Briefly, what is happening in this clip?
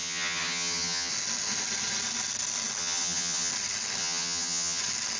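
Stick (shielded metal arc) welding with an E6010 electrode: the arc sizzling steadily as the root pass of a pipe butt joint is laid.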